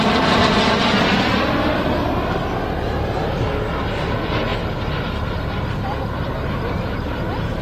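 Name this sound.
model jet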